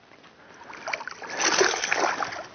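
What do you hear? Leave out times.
A hooked smallmouth bass splashing at the surface beside the boat.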